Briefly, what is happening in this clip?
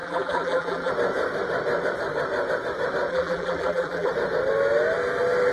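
Model steam locomotive sounding its whistle over a steady rumble of the running train.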